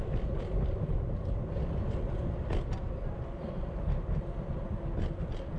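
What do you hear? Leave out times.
Wind rumbling on the microphone of a camera moving along on a bicycle, mixed with city traffic noise.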